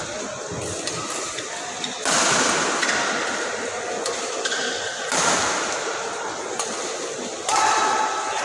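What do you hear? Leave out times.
A badminton rally.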